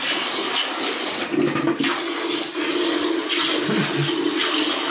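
Milk squirting from a cow's teats into a pail during hand milking, a steady hissing rush of streams hitting the milk.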